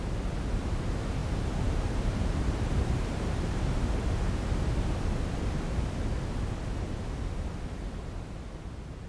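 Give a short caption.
Simulated ocean-wave sound, made of shaped noise.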